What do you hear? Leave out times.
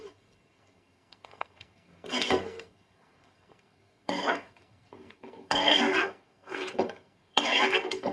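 Metal spatula scraping roasted coconut, garlic and ginger out of a metal kadhai onto a plate.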